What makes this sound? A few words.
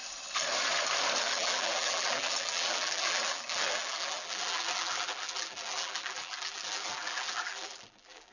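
water tap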